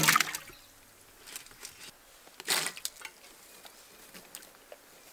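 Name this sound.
water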